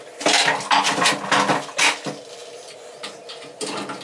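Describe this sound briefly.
Irregular knocks, clicks and scrapes of motor covers and housings being handled and fitted onto the milling machine's spindle motors.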